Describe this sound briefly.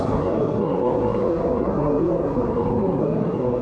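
Hot-air balloon propane burner firing with a loud, steady rushing sound.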